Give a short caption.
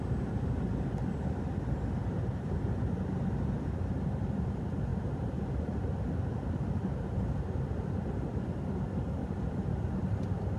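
Truck driving: a steady low drone of engine and road noise with no distinct events.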